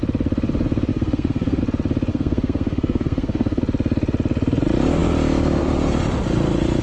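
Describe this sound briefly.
Husqvarna 450 single-cylinder four-stroke motorcycle engine running under load as the bike is ridden over dirt. It revs up and drops back several times, with steadier stretches between.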